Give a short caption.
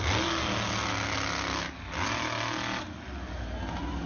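Monster truck engine revving loudly in repeated bursts as the truck drives, its pitch rising and falling with each rev. The revs are separated by steadier running.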